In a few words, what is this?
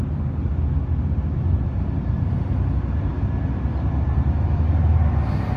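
traffic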